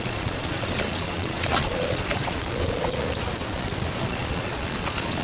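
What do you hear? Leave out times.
Outdoor ambience by the water.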